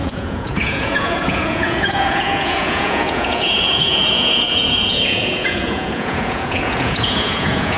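Basketball game noise in a large gym: sneakers squeaking on the wooden court, scattered footfalls and players' voices. About three and a half seconds in, a steady high tone lasts around two seconds.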